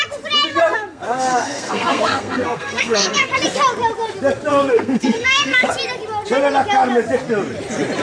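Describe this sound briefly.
Several voices talking and calling over one another.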